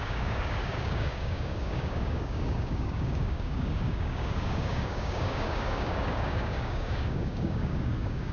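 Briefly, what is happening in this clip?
Ocean surf washing in over a rocky reef shoreline, swelling and easing several times, with wind buffeting the microphone as a steady low rumble.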